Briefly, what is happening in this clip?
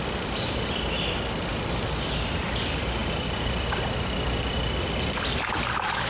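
A steady, high-pitched drone of insects in the creekside woods.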